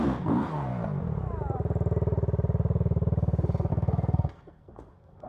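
Dirt bike engine revving up and down, then held at a steady, pulsing note for a couple of seconds before cutting off abruptly about four seconds in.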